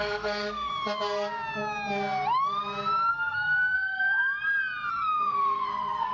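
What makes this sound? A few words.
fire truck siren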